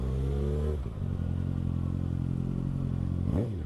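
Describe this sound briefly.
Sport motorcycle with a loud aftermarket exhaust idling steadily, with three quick throttle blips.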